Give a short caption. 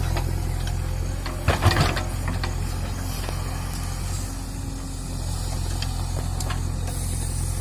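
JCB 3DX backhoe loader's diesel engine running steadily as the backhoe digs.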